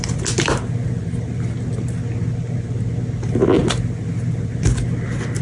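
A few light taps and clicks of a clear acrylic stamp block and a small ink pad being handled while inking a rubber truck stamp and pressing it onto cardstock: one at the start, two close together about half a second in, and a louder one about three and a half seconds in, over a faint low hum.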